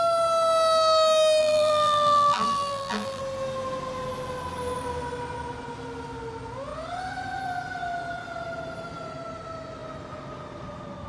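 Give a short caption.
Fire apparatus siren wailing as the fire engine and ladder truck respond: each cycle winds up quickly.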